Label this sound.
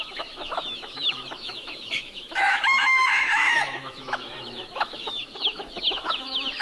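chicken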